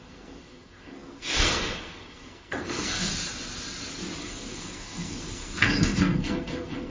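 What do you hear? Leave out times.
Automatic sliding doors of a 1993 Schindler elevator closing.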